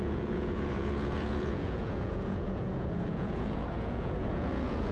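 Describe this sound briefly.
Off-road race car's engine heard on board while racing across sand dunes, its pitch rising and falling as the throttle opens and closes.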